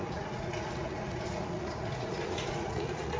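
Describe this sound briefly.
Steady background hiss with a faint, even hum underneath: room tone, with no distinct event.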